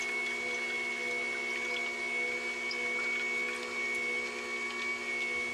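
Horizontal slow masticating juicer running steadily, its motor giving a constant hum with a high whine while the auger crushes cucumber and pineapple, with faint crackles and ticks from the produce being pressed.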